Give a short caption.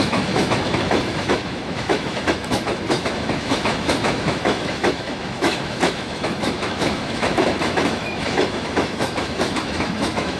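Freight train wagons rolling past, their wheels clattering over the rail joints in a steady clickety-clack with many sharp clicks.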